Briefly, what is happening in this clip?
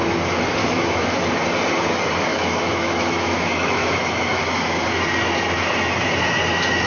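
Metro-North Bombardier M7 electric multiple-unit train running along the far track, with wheel and rail noise and a high electric motor whine. The whine holds steady.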